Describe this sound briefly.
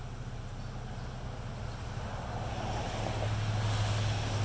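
Honeybees buzzing around a swarm trap.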